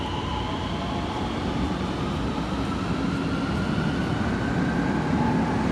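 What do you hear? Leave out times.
JR West Thunderbird limited express electric train pulling out and accelerating.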